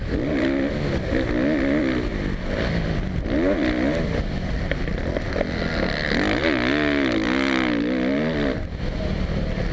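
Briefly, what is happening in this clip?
Suzuki motocross bike's single-cylinder four-stroke engine racing hard, heard from a camera mounted on the bike. Its pitch climbs and drops over and over as the throttle is opened, shut and the gears change.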